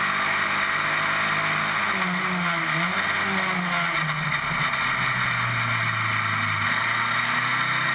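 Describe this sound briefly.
Open-wheel single-seater race car engine heard onboard at racing speed.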